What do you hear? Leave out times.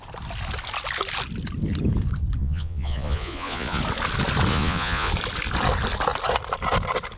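Water sloshing and pouring as a metal pot of live swimming crabs is dipped and rinsed in shallow lagoon water.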